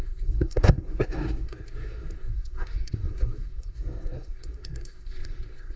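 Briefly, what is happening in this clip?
Water sloshing and gurgling around an underwater camera, a muffled, mostly low rush with scattered sharp clicks and knocks throughout.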